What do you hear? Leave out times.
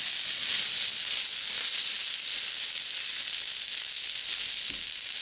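Water poured onto a burning fire-starter patty, hissing and sizzling steadily as it hits the flame.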